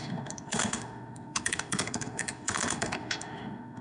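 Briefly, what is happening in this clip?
Typing on a computer keyboard.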